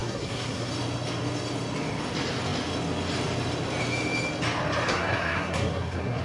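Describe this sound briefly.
Overhead garage door opener running as the sectional door rises, with its motor humming and the door's rollers rumbling and squeaking along the steel tracks.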